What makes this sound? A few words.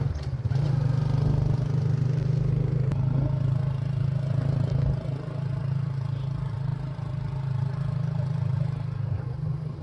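vehicle engine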